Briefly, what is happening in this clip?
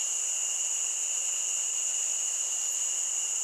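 Open-field ambience: a low wind rumble.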